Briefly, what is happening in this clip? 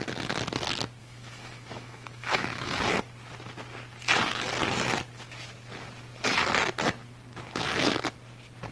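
A cleaning wipe rubbed and scrubbed against the camera lens right at the microphone, making close rustling, scraping strokes. It starts with long swishes.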